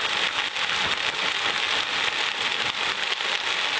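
Marinated soy pieces frying in hot oil in a frying pan: a steady sizzle with dense fine crackling.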